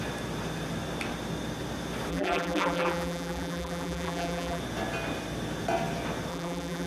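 Brass bulgogi pan and metal tableware knocked and clinked as ingredients are set out by hand: a quick cluster of clatter about two seconds in, then a single click about five and a half seconds in.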